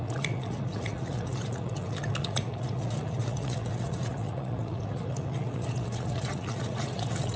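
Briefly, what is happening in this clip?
A whisk beating cream into wet pumpkin batter in a glass bowl.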